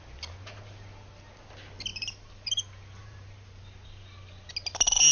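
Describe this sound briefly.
Spider monkeys calling.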